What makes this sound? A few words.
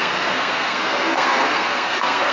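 tennis ball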